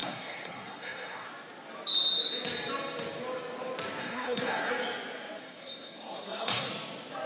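A referee's whistle gives one short, loud blast about one and a half seconds in, over players' and spectators' voices echoing in a large gym. A few thumps of a ball are heard, the sharpest near the end.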